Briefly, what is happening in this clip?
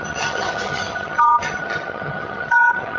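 Sony Xperia XA Ultra's dialer keypad touch tones: twelve short dual-tone DTMF beeps at uneven intervals, keying the hidden code *#*#4636#*#* that opens Android's testing menu. A steady background hiss runs under them.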